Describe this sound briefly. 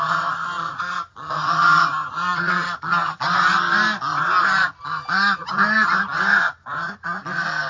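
Domestic geese honking over and over in a dense, overlapping run of calls.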